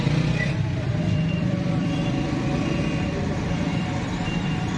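A steady, loud low mechanical hum, like running engines or a motor, holding evenly with no break.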